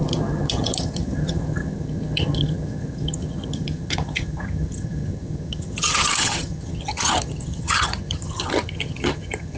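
Close-up chewing and crunching of crispy battered Popeyes fried chicken nuggets, a crackle of breading with each bite and chew, with one louder crunch about six seconds in.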